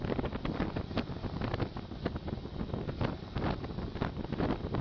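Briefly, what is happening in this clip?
Wind buffeting the microphone of a motorcycle-mounted camera, with engine and road noise beneath, while riding at highway speed.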